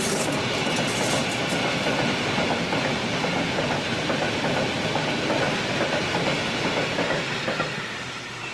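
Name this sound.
freight train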